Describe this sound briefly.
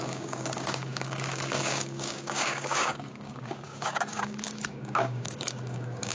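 Cellophane shrink wrap and a gold foil card pack being cut, torn open and handled: crinkling and tearing with many sharp crackles, over a faint steady droning tone.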